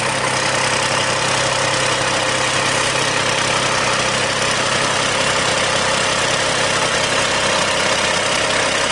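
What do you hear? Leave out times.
Cummins L10-300 six-cylinder turbocharged diesel of a concrete mixer truck idling steadily.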